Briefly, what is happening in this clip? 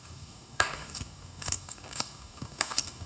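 Sticky slime and foam-bead slime being pulled and pressed out of a plastic paint palette's wells: a run of sharp tearing and crackling sounds.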